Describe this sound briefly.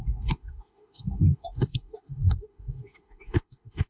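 Irregular sharp clicks and a few soft low thumps from a stylus tapping and dragging on a writing tablet during handwriting.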